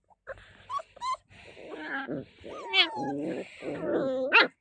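Two puppies fighting, growling and yelping; short rising yelps about a second in, and the sharpest ones about three seconds in and again near the end.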